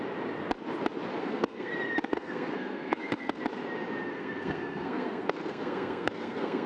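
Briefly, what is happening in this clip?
Aerial fireworks display.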